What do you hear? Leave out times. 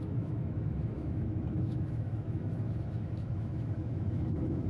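A low, steady rumble with a few faint clicks.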